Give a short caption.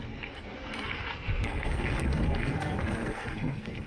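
Mountain bike riding over gravel and dirt.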